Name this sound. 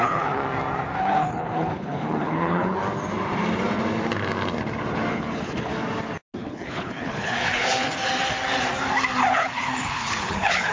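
drift car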